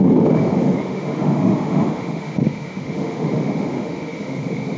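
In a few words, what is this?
thunder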